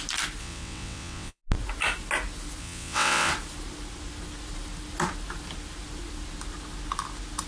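Sharp, scattered clicks and taps of a watch and small metal tools being handled on a watchmaker's bench, with a short scraping sound about three seconds in.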